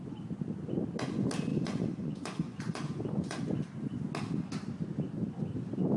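Paintball markers firing: about ten sharp pops in quick, uneven succession between one and five seconds in, over a low rumble of wind on the microphone.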